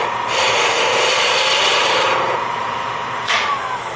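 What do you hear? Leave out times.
Variable-speed wood lathe running at about 1300 rpm with a steady electric whine while a hand-held turning tool cuts a spinning pen blank, a rough scraping hiss in two passes with a short break between.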